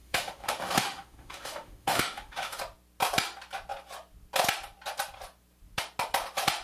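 Empty magazine repeatedly pushed into and pulled out of an AR-15's magazine well through a flared magwell grip: a series of sharp clacks and rattles, roughly one a second.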